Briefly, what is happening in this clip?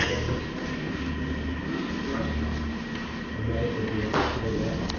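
Indoor hall ambience: a steady low rumble under a constant thin high hum, with indistinct voices in the background and a few sharp clicks.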